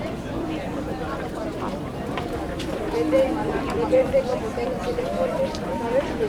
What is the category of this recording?
Soundscapes > Urban